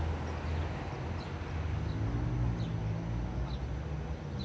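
Outdoor ambience: a steady low engine rumble from a vehicle, with short high bird chirps repeating about every second.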